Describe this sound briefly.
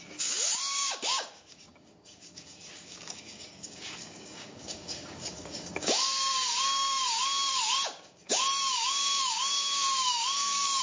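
Small handheld belt sander sanding the wooden cup's handle.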